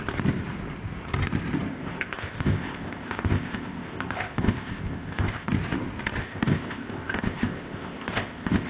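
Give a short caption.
Aerial fireworks display: a continuous barrage of shell bursts and crackling.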